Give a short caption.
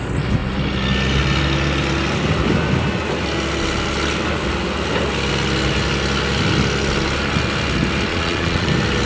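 A large vehicle's engine running steadily at idle.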